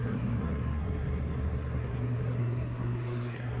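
Steady low machine hum with no change in level or pitch.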